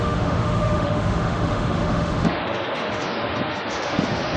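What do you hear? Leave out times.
Wind buffeting the microphone over water noise.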